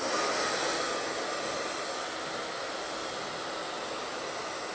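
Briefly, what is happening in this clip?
Handheld hair dryer running steadily, blowing air over a freshly painted box lid to dry the acrylic paint.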